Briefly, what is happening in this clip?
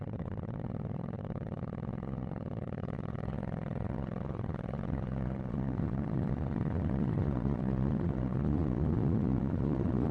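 Honda Africa Twin 1100 DCT's parallel-twin engine accelerating hard from a crawl, its pitch climbing through the gears. Rushing wind on the microphone grows louder with speed until it covers the engine at a steady high-speed cruise.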